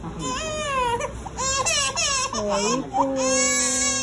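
A four-month-old baby crying: a few short wails that bend up and down in pitch, then one long, steady wail near the end.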